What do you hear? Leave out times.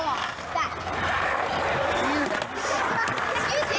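Children's voices talking over one another, over the rolling rumble of skateboard wheels on concrete.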